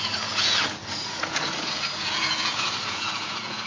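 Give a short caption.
Radio-controlled scale rock crawler's small electric motor and gears whining on and off with the throttle, with a few knocks and scrapes of its tyres and chassis on the rocks.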